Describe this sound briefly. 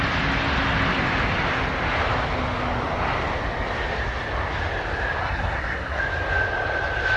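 Jet engines of an Antonov An-225 Mriya, six turbofans, passing close and low.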